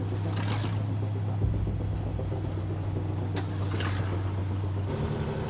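A vehicle engine running steadily, a low hum, with a few brief scraping or rasping noises over it. The hum changes abruptly about four and a half seconds in.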